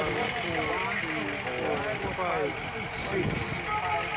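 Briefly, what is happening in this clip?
Several people talking over one another, with a vehicle engine idling steadily underneath.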